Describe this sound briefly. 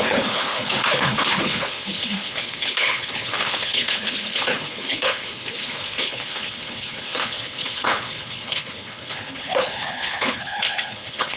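Pork pieces frying in a pan with a steady sizzle, while a utensil stirs them, scraping and clicking against the pan many times.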